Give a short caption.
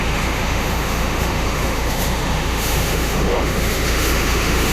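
Backhoe loader's diesel engine idling steadily in the background.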